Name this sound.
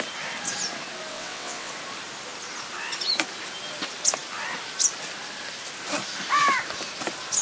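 crow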